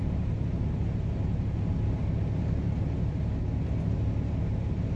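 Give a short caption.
Steady drone of a truck's engine and tyre noise heard inside the cab while cruising at highway speed, a low, even rumble that does not change.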